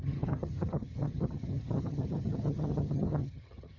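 Wind buffeting the microphone: a loud low rumble in irregular gusts that drops away near the end.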